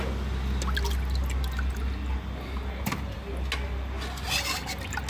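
Water sloshing and splashing in a metal pot as hands rub and turn whole fish to wash them, with scattered drips and small knocks over a steady low hum.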